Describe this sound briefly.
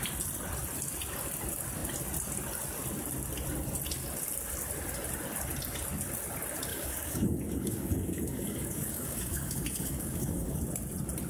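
Heavy thunderstorm rain pouring down in a steady hiss, with many close drop hits ticking against nearby surfaces.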